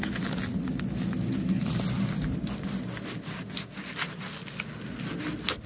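Tearing and crackling with scattered clicks and snaps as a wild turkey carcass is worked apart by hand at the leg joint. A low rumble runs underneath and stops near the end.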